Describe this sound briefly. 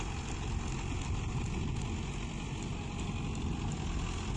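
Mahindra 475 DI SP Plus tractor's four-cylinder diesel engine running steadily under load while it pulls a 7-foot rotavator through the soil.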